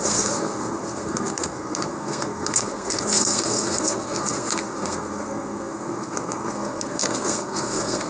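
Thin plastic parachute sheet crinkling and rustling as it is handled, with many small sharp ticks as a pencil point is pushed through the plastic at the corner grippers.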